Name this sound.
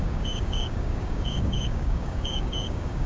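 drone controller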